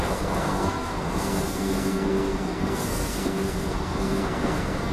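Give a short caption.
Kintetsu 3200 series electric train running along the line.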